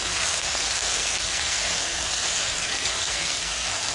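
Potato, onion and egg mixture sizzling steadily as it fries in a pan, with a spatula stirring through it.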